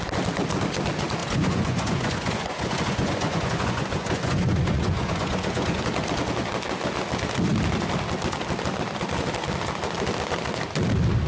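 A 'batteria alla Bolognese' fireworks barrage: ground-level firecrackers and bombs going off in a rapid, unbroken string of bangs, like machine-gun fire. It stops abruptly about a second before the end.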